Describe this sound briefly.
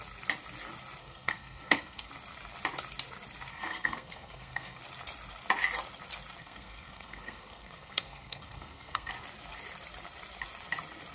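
Food simmering in liquid in a steel saucepan on a stove, a steady low bubbling.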